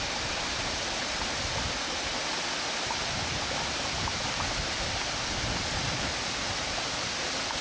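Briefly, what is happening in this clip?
Steady, even rush of a waterfall and the stream below it, flowing over rocks.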